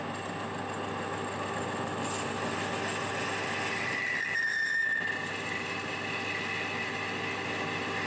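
Metal lathe running with a parting blade cutting a recess into a stainless steel bar: a steady cutting noise over the machine's hum, with a high squeal from the tool that swells to its loudest about four and a half seconds in, then eases back.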